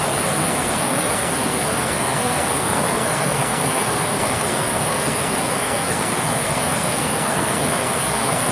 Sound of water, Insect sounds, River, In the center of the river
Zoom H2n MS+XY